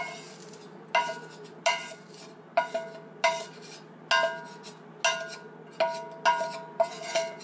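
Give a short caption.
A metal utensil clinking and scraping against cast iron cookware.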